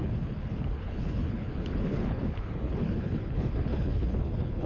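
Loud wind rumble on the microphone of a camera riding on a moving bicycle. It stops abruptly near the end.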